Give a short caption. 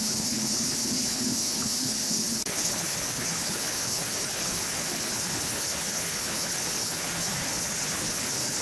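Steady, shrill chorus of cicadas.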